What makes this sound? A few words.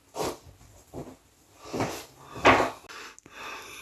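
footsteps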